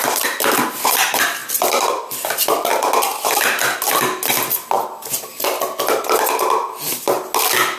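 Speed Stacks Pro Series plastic cups being stacked and unstacked at speed on a StackMat: a fast, continuous clatter of hard plastic cups knocking, sliding and nesting, stopping near the end.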